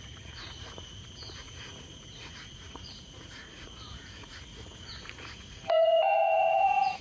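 A phone fitness-tracking app's two-note notification chime, sudden and loud, sounding about five and a half seconds in and lasting a little over a second, the cue before its spoken workout update. Before it, faint outdoor ambience with small chirps.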